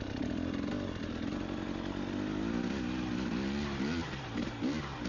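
KTM 300 XC-W two-stroke enduro bike's engine revving up and down under throttle while climbing a rocky trail, with quicker rises and falls in pitch in the second half.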